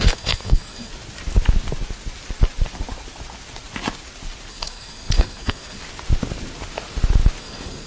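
Handling noise from a handheld camera: irregular bumps, knocks and rubbing on the microphone as the camera is moved about. The sharpest knocks come about half a second in and again about five seconds in, and a cluster of dull thuds comes near the end.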